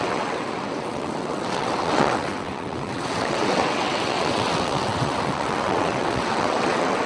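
Ocean surf: waves washing in a steady rushing hiss that swells briefly about two seconds in.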